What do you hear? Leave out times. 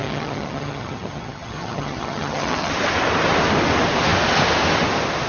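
Sea surf washing on the shore.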